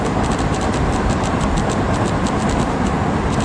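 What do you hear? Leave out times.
Steady background noise with many faint, irregular ticks.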